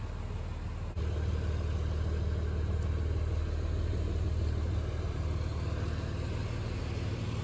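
Small ferry boat's engine running at idle, a steady low hum that jumps louder about a second in.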